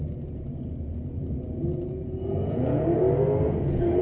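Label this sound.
car engine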